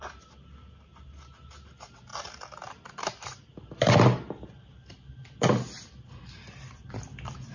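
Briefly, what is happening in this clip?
Scissors snipping through craft paper, with paper being handled and rustled. The louder rustles come several times.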